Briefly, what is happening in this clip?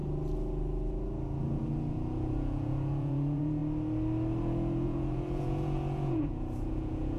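Chevrolet Silverado 1500's 5.3-litre V8 accelerating, heard from inside the cab, with its intake sound made louder by an aftermarket Cold Air Inductions cold-air intake.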